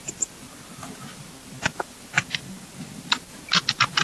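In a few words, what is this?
computer keyboard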